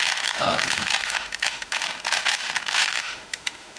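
A lubed DIY 3x3 Rubik's cube faced with glued-on LEGO 2x2 tiles being turned fast by hand: a rapid run of plastic clicks and clacks as the layers snap round. It thins out to a few scattered clicks a little over three seconds in.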